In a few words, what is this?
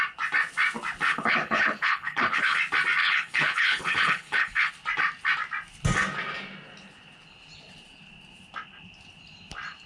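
duck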